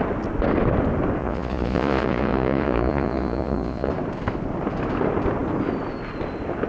Bulharská street, Brno town, Czech Republic - New Years fireworks in Brno
Binaural recording of a festive event on a street. Soundman OKM II Classic microphones.
Listen using decent headphones.
Jihovýchod, Česko, 1 January 2014